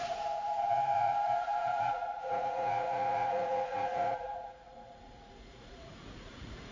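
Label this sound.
steam whistle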